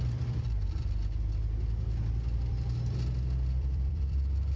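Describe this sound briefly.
Scania N230UD OmniCity bus's five-cylinder diesel engine heard from inside the bus as it drives, a steady low growl whose note steps up and down several times as the bus pulls along and eases off.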